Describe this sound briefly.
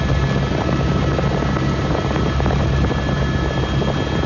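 Helicopter in steady flight: a loud, constant drone of rotor and engine with several steady high whining tones above it.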